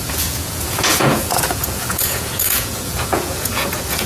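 A handful of sharp clicks and clatters, like small hard objects being handled, bunched between about a second in and near the end, over a steady low room hum.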